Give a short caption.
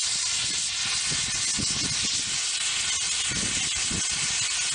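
Oxy-fuel torch flame hissing steadily while it heats tight-fitting crank and rod fittings on a steam locomotive's driving wheel to free them.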